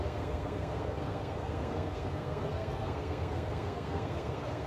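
Steady low mechanical rumble of a moving escalator, heard while riding it down.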